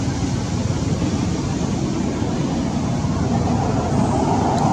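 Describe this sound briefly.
Steady low rumbling background noise with no distinct events, like traffic.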